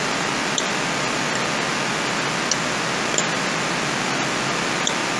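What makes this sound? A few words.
computer mouse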